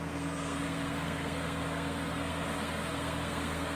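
Kubota DC-70 combine harvester's diesel engine running steadily at an even pitch.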